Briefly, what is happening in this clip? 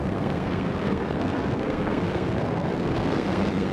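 Camera drone's motors and propellers humming, their pitch wavering up and down as the drone manoeuvres, over wind rushing across the microphone.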